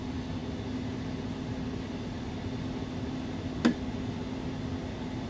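Litex Whitestar ceiling fan running steadily, its motor giving a constant low hum over the air noise of the blades. About three and a half seconds in there is a single sharp click as its light kit is switched on.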